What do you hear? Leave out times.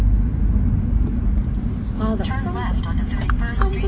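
Low, steady rumble of a car's road and engine noise heard from inside the moving cabin.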